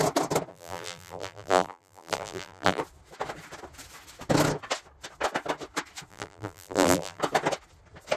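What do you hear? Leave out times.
Luxury vinyl planks being laid by hand on a floor: an irregular string of knocks, taps and scrapes as planks are set down, slid and clicked together.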